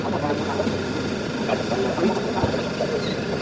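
Indistinct voices of several people talking nearby, over a steady low background hum.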